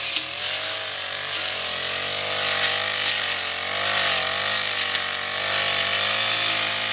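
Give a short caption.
Four-stroke backpack brush cutter with a Chinese Honda-pattern engine, running at high speed as its blade cuts thick, tall grass. The engine note wavers up and down as the blade takes the load.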